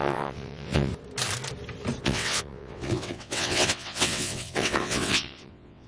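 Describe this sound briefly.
Glass bottles, jars and cans clinking and knocking against refrigerator shelves and each other as they are taken out and set down.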